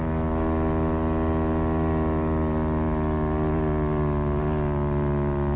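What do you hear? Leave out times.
Apollo RFZ 125cc pit bike's single-cylinder four-stroke engine held at high revs on a flat-out top speed run, its pitch creeping slowly upward.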